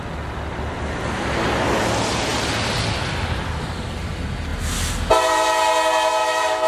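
CSX diesel freight locomotive approaching, its engine and wheel rumble building, then its air horn sounds one steady multi-note chord blast of under two seconds about two-thirds of the way in.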